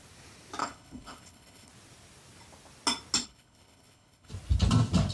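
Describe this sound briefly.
Live fish thrashing in an enamel basin, knocking and slapping against it in short bursts.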